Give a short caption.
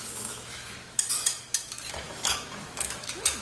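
Close-up eating sounds: chewing, with several sharp clicks of metal chopsticks against a small ceramic bowl, over a steady low hum.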